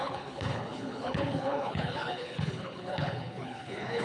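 A ball bouncing on a concrete court: five sharp knocks a little over half a second apart, over the murmur of spectators' voices.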